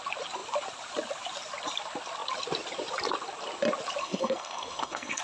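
Small stream trickling steadily, with light clicks and rustles of hands picking through wet leaves in a mesh net; the clicks get busier and louder near the end.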